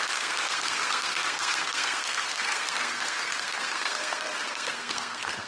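A congregation applauding, fairly faint, dying away near the end.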